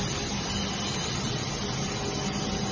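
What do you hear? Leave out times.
ABA film blowing machine running.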